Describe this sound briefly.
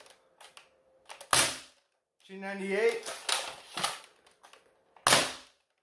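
Two shots from a spring-powered Dart Zone Pro MK4 foam dart blaster fitted with an upgraded Swift spring and aluminium barrel.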